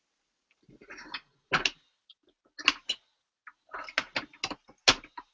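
Hard plastic clacks and knocks, with some brief rustling, as a clear acrylic stamp block and craft supplies are handled and set down on a wooden desk. The clacks start about half a second in and come in an irregular string of eight or so.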